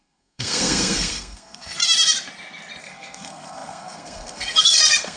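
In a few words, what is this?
goat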